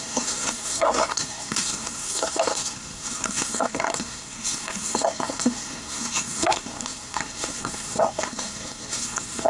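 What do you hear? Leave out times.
A long thin wooden rolling pin knocking and clacking on a wooden board as dough is rolled out into a thin sheet, in short irregular strokes.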